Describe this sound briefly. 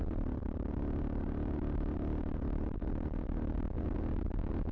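Motorcycle engine running under way, heard close from the handlebars.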